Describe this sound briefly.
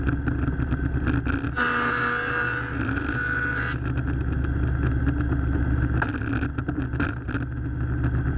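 Jointer running at a steady pitch, its motor and cutterhead humming.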